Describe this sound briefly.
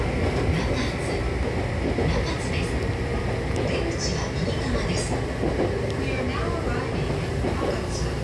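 Interior noise of a Hankyu Kobe Line electric train running, heard beside its closed doors: a steady rumble of wheels on rail with a few faint steady tones above it.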